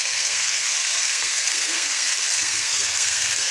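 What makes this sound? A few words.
frying food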